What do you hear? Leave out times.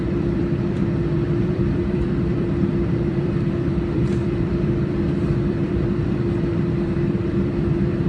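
Airbus A321 cabin noise while taxiing: the engines at idle and the cabin air make a steady hum over a low rumble.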